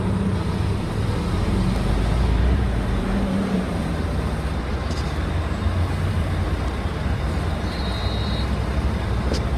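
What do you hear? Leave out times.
Suzuki GSX-R 750 inline-four engine running steadily.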